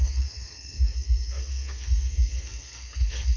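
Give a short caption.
Footsteps and rustling through dry undergrowth, with irregular low thumps of the hand-held camera being jostled and a faint steady high hiss of night insects.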